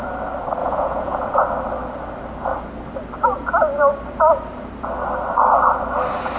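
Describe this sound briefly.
Movie soundtrack played thin and muffled, cut down to a narrow middle band, with voice-like calls and a few sharp hits.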